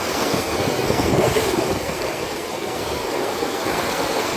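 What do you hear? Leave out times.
Choppy sea water washing against a concrete jetty and its pilings, a steady rushing wash, with wind rumbling on the microphone.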